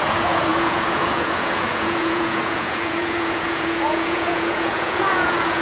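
Airbus A380-841's four Rolls-Royce Trent 970 turbofans at takeoff power during the takeoff roll: a steady rushing jet noise with a constant low tone held underneath.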